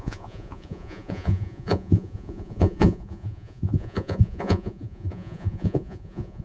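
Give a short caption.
Irregular clicks and knocks of brass air fittings and a hose coupler being handled and set down, with tools shifted in a plastic case.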